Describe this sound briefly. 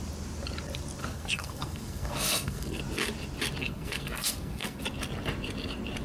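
Close-miked mouth sounds of eating firm instant noodles: wet chewing, smacking and slurping with many sharp clicks.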